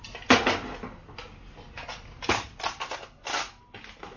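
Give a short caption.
Handling noises at a hobby bench.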